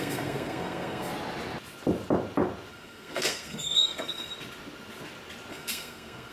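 Lift doors sliding with a steady mechanical hum, then three quick thumps, the loudest sounds, and a brief high squeak with a few clicks.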